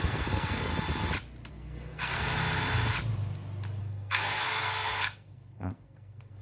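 DeWalt 18V XR brushless impact driver spinning freely with no load in three short trigger pulls, each a steady whine that winds up as it starts. The first run stops about a second in, and the other two last about a second each. Light clicks of the bit being handled follow near the end.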